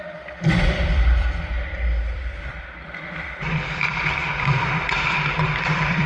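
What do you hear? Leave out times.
Sounds of an ice hockey game on the rink.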